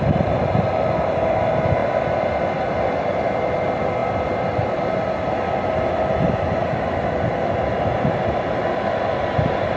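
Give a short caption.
Distant jet airliner engines running.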